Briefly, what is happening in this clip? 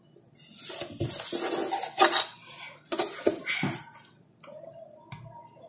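Pencil and plastic ruler worked over drawing paper on a desk: scratchy rubbing and rustling in several short bursts.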